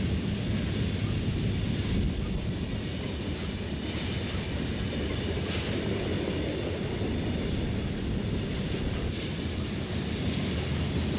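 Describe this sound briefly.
HO scale model freight cars rolling past on the track: a steady rumble of small metal wheels, with scattered light clicks over the rail joints.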